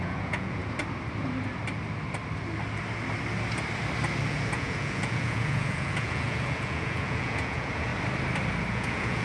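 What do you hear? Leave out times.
Steady noise of motor-vehicle engines in street traffic, with a few light clinks of utensils.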